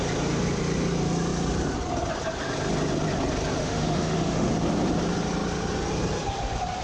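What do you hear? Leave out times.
Sodi RT8 rental kart's four-stroke engine running hard on track, its pitch rising and falling several times as it accelerates out of corners and slows into them.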